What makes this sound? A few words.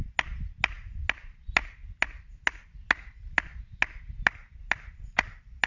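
mallet on axe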